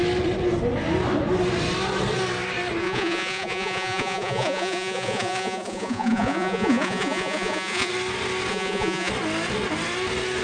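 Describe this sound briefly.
Drift cars sliding with engines revving hard, the pitch rising and falling again and again, over the hiss and squeal of spinning, smoking tyres.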